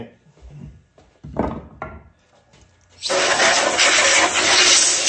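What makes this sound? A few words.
scraping tool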